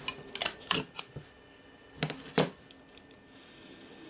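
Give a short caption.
Sharp metallic clinks and knocks as the loose metal cover plate of the compass computer's gear compartment is lifted off and handled.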